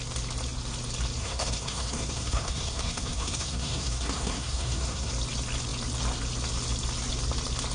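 Beef frying in olive oil in a cast-iron skillet: a steady sizzle with fine crackles. A single light click about a second in.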